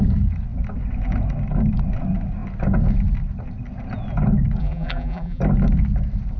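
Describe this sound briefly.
Sculling boat under way: low rushing of wind on the microphone and water along the hull.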